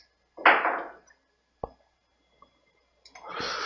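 A computer mouse button clicks once, sharply, near the middle. A short exhale sounds close to the microphone about half a second in, and a longer breath follows near the end.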